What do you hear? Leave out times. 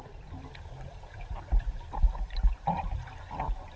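A scuba diver breathing through a regulator.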